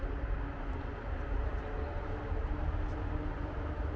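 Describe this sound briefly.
Steady outdoor city ambience: a low rumble with a constant engine-like hum, typical of distant road traffic.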